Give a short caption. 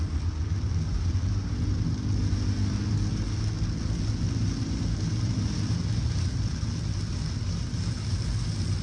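A car driving in heavy rain.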